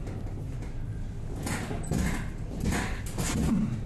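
A woman lets out a few short, breathy groans and whimpers in the second half, the last one a rising pained whimper. They come as her hip is pressed in a side-lying chiropractic adjustment.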